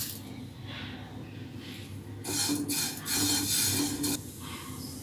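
Spatula stirring dry vermicelli in a nonstick kadhai as it is dry-roasted without oil. The strands rustle and rasp against the pan in a short run of faint strokes about halfway through.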